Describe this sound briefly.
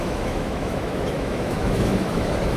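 Hong Kong double-decker tram running on street track, heard from aboard: a steady low rumble with a thin high wheel squeal on the rails now and then and a few sharp clacks.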